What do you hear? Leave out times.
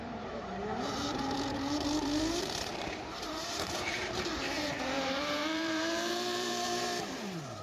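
Drift car engine revving up and down over and over as the throttle is worked through a slide, with tyre squeal underneath.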